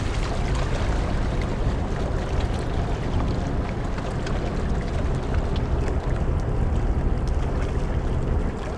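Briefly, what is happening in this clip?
Gusting wind buffeting the microphone, easing abruptly a few times, over the faint steady hum of the Hankyu Ferry New Nagato's engines as the car ferry leaves port.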